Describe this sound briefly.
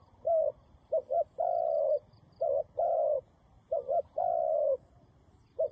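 A dove cooing.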